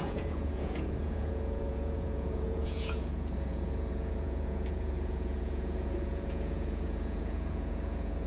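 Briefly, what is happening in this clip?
Mini excavator's diesel engine running steadily, with occasional sharp clanks scattered through.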